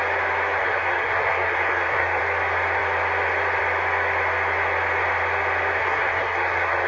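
CB radio loudspeaker giving a steady hiss with a low hum underneath, no voice on it, while the signal meter stands high: a station is keyed up and transmitting an open carrier without talking. The hiss cuts off suddenly near the end.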